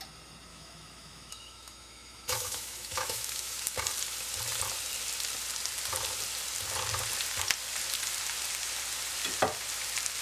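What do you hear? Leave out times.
Tempe slices frying in oil in a pan.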